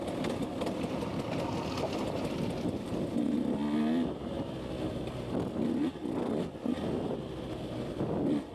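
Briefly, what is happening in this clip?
KTM 150 SX two-stroke single-cylinder dirt bike engine being ridden hard, revving up and dropping back again and again, its pitch climbing with each pull of the throttle. Scattered knocks and rattles from the bike over the bumpy trail.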